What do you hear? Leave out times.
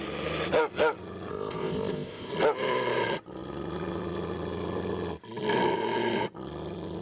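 Tibetan mastiffs growling at one another in a tense standoff: deep, continuous growls that rise and fall in pitch, ready to break into a fight.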